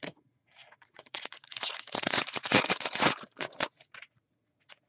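Hockey trading cards and their shiny packaging rustling and crinkling in the hands as cards are slid and flipped, a dense run of crackling from about a second in to about four seconds in, then a few light clicks.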